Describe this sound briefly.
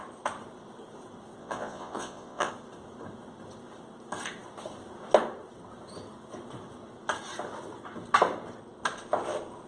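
Wooden spoon stirring vegetable chunks in a metal pot, knocking and scraping against its sides in irregular clacks.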